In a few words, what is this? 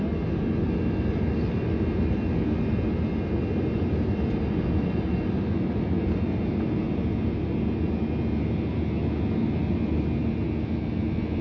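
jet engine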